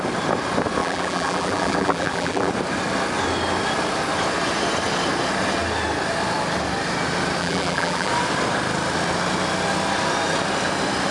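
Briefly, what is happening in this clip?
ATV engines running at a steady trail-riding pace, with a dense rushing noise from riding over a gravel dirt track. The engine pitch rises and falls slightly now and then.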